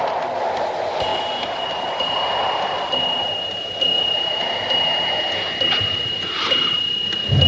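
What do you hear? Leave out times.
Wind howling outside the building, rising and falling in long gusts.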